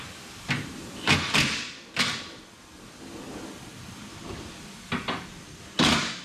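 Several sharp metallic bangs and clatters, each ringing briefly, as an aluminum skid plate is pushed up against a car's subframe and its bolts are worked with a cordless impact driver. There is a cluster in the first two seconds and another, louder, in the last second and a half.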